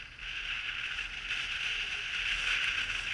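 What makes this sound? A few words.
ATV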